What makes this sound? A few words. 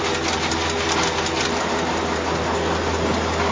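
ammunition belt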